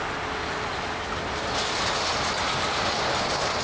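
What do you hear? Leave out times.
Boeing 777 jet engines giving a steady, loud rumble.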